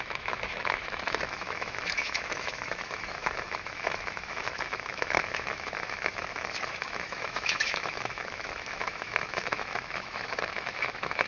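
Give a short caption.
Steady pattering and splashing of shallow muddy water, with a few louder splashes, as hands grope through it.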